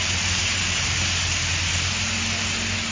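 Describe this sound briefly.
Kato N scale model train running on DC power along its Unitrack line: a steady low hum under a constant hiss.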